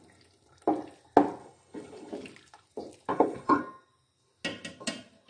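A spoon stirring thick, wet ground-lentil paste into gravy in a metal pot. The strokes are short, wet and sloppy, with scrapes against the pot, and come irregularly with short pauses between them.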